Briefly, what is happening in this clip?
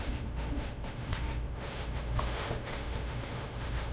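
A puppy rolling and digging in clay cat litter: granules scraping and rustling against a plastic litter box in quick scratchy strokes, over a steady low hum.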